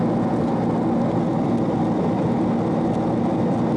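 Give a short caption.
Steady cabin drone of a Boeing 767-300ER's turbofan engines and airflow in flight, heard from inside the cabin beside the wing, with several steady humming tones in it.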